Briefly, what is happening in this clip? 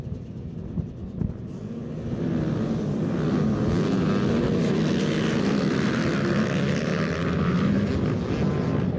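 A pack of motocross bikes' engines revving hard together.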